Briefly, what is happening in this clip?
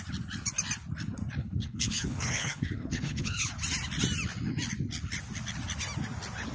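A flock of gulls calling over and over as they swoop for thrown food, over a steady low rumble of wind and sea.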